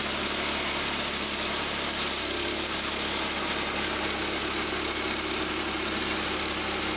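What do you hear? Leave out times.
Woodland Mills HM126 bandsaw mill cutting a maple log, its 9.5 hp Kohler single-cylinder engine running steadily under a loud hiss from the band blade in the wood.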